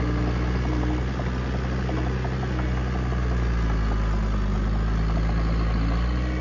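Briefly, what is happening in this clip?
Heavy diesel earthmoving machinery running under load.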